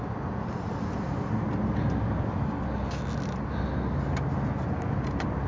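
Nylon zip tie being drawn tight with needle-nose pliers: a short ratcheting rasp about three seconds in, then a few light clicks, over a steady low mechanical hum.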